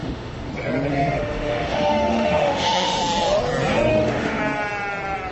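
Sheep bleating: several overlapping wavering bleats, with one long quavering bleat about four seconds in.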